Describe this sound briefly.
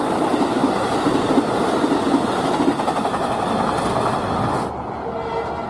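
Amtrak passenger train passing close, a steady rumble and clatter of its coach wheels on the rails.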